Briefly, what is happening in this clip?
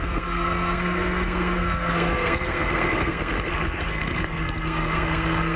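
Motorcycle engine running at road speed, heard from the rider's own bike with heavy wind rumble on the microphone.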